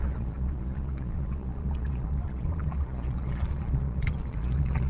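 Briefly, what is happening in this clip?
Steady low rumbling outdoor noise, like wind buffeting a handheld microphone.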